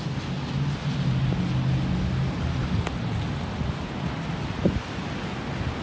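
Rainy downtown street ambience: a steady hiss of rain and wet traffic. A low vehicle engine hum swells between about one and three seconds in, and there are two short sharp ticks.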